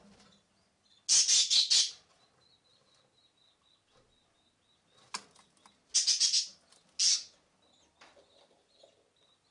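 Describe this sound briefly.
Budgerigars fluttering in an aviary: short bursts of wing flapping, several times, with faint high chirping between them.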